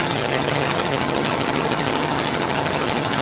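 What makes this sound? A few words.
diesel engine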